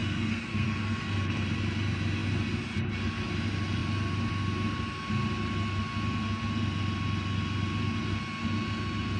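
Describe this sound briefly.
5.5 W diode laser engraver running through an engraving job: a steady hum with a thin, steady high whine above it.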